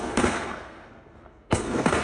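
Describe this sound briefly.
A Gemstone Fireworks Cobalt 25-shot barrage cake firing.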